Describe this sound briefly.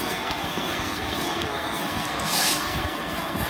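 Trains standing at the station with their engines running: a steady hum with several held tones that drift slightly in pitch, and a few short knocks.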